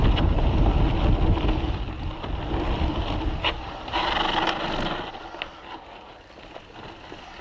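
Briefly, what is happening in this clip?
Mountain bike descending a rough trail at speed: wind buffeting the microphone with the rattle and bumps of the bike over the terrain, loud and uneven.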